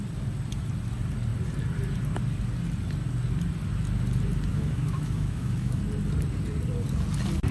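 Ears of white corn grilling on a wire rack over a fire: faint scattered crackles and ticks, with a few light knocks as the cobs are turned by hand, over a steady low rumble.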